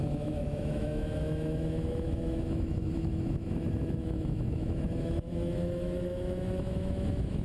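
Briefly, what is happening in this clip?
Suzuki GSR 750's inline-four engine heard from the rider's seat, its pitch rising and falling as the throttle is opened and closed through a run of bends, dropping away several times when the rider eases off for curves. Under it runs a constant rush of wind and road noise.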